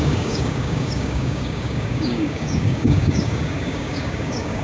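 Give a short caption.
Outdoor street ambience: a steady low rumble of traffic, with small birds chirping now and then.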